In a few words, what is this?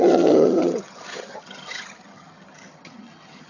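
dog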